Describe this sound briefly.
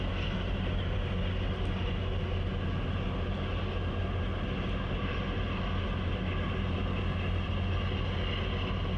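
Steady deep drone of marine diesel engines from a harbour tug working against a large container ship's hull.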